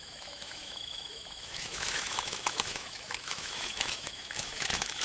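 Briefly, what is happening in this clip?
Water sloshing and trickling.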